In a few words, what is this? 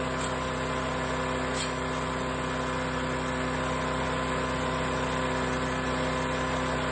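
wood chipper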